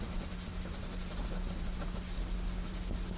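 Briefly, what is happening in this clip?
Pencil scratching on drawing paper in quick repeated shading and sketching strokes, over a faint steady low hum.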